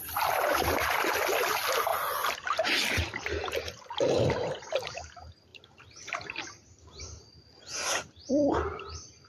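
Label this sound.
water splashing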